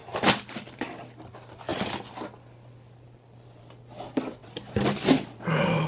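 Cardboard box being torn open by hand: a sharp crack as the taped flap gives way, then irregular rustles, scrapes and tearing of cardboard and tape as the flaps are pulled back.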